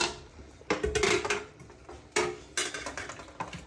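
Aluminium stockpot and its lid being handled: several sharp, irregular metallic knocks and clanks, a couple with a brief ring.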